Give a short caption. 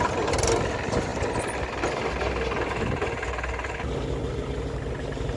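Mahindra tractor's diesel engine running as it tows a trolley loaded with stone, loud and steady when heard from the driver's seat.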